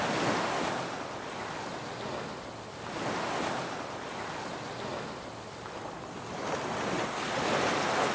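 Sea waves breaking and washing in, swelling and fading in slow surges every three to four seconds.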